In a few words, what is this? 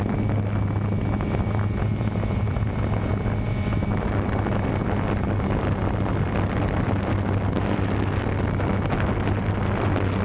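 drone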